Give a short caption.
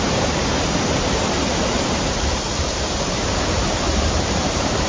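Mountain stream rushing and splashing down small cascades over rocks, a steady noise of running water with a few brief dips and shifts in level.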